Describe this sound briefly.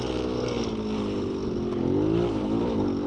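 Dirt bike engine running over a rocky trail, its pitch rising and falling constantly as the throttle is opened and closed.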